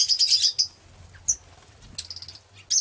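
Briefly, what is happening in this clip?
Birds chirping.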